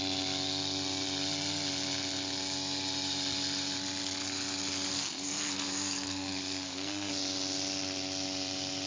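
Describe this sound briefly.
Husqvarna 542RBS backpack brush cutter's 42cc two-stroke engine running at high revs while its 2.4 mm square trimmer line cuts through thick grass, with a steady hiss. The engine note dips briefly and comes back up several times.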